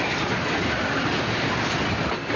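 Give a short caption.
Freight train of covered hopper cars rolling past: a steady rumble of steel wheels on rail, with repeated clicks as the wheels cross the rail joints.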